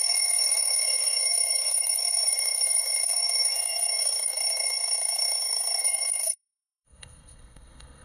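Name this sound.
bell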